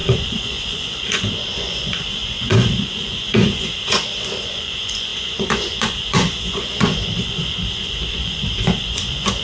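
Scattered light clicks and taps, about a dozen, the two loudest about two and a half seconds in, from small tools, screws and parts of a tablet being handled on a tabletop during disassembly. A faint steady high hiss lies underneath.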